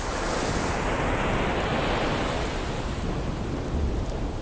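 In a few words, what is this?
ocean waves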